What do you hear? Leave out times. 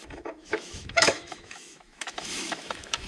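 Honda CT110 Postie bike's single-cylinder four-stroke engine running steadily.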